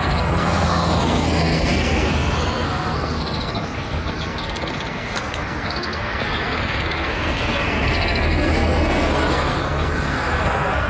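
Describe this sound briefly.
Road traffic.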